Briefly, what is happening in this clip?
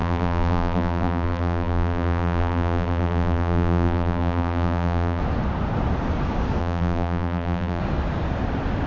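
City street traffic: a steady rumble of passing cars.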